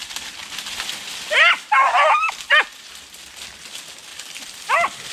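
Beagle baying while trailing a rabbit through brush: a few loud, pitched hound barks in two groups, one about a second in and another near the end.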